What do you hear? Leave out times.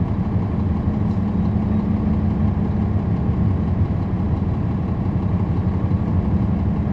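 Inside a NABI 40-SFW transit bus, its Cummins ISL9 diesel engine idles steadily.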